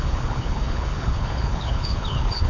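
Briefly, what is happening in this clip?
A small bird singing faintly, repeating a two-note phrase.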